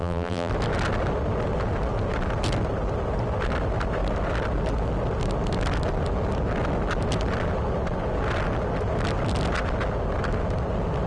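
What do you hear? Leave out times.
Loud, steady wind noise buffeting the microphone of a camera on a road bike ridden at race speed, with frequent brief gusts.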